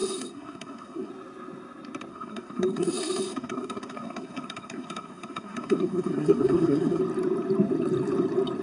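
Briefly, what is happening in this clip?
Scuba diver breathing through a regulator underwater.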